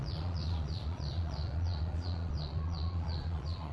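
A bird calling in a fast, even series of short high chirps, each falling in pitch, about three a second, over a steady low hum.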